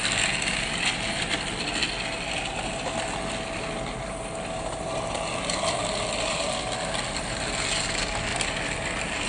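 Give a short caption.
Fisher-Price Trackmaster motorized Fearless Freddie toy engine running on plastic track: a steady whirring gear motor with wheels rattling on the rails.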